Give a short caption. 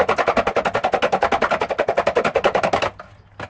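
Raw eggs being beaten with a spoon in a plastic bowl.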